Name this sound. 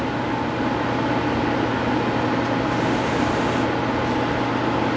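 room hum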